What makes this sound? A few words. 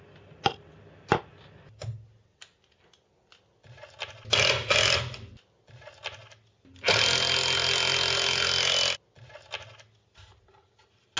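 hammer and drill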